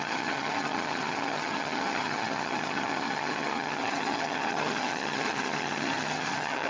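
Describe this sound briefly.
New Way Mammoth front-loader garbage truck running while working a dumpster with its front forks, a steady engine and hydraulic drone.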